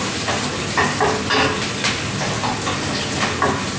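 Sliced onions sizzling in hot oil in a frying pan, stirred with a utensil that knocks and scrapes against the pan several times.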